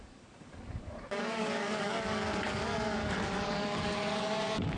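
Multirotor drone's motors and propellers buzzing steadily, several tones wavering slightly together, starting abruptly about a second in and cutting off just before the end.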